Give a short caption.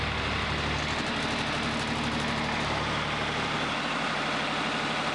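Wood-Mizer LT40 hydraulic portable bandsaw mill running steadily while its blade saws a pine log into 2x4 boards, with a couple of short clicks along the way.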